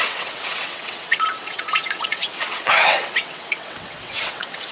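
Bitumen-and-petrol tar dripping and trickling from a freshly dipped fishing net back into the bucket: scattered small drips, with a brief louder rush about three seconds in.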